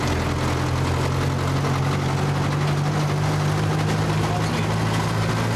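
Csepel D-350 fire truck's diesel engine running steadily as the truck drives along, heard from inside the cab as a loud, even low drone.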